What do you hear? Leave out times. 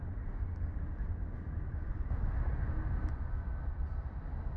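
Empty coal train rolling past with a steady heavy rumble from the hopper cars and diesel locomotives.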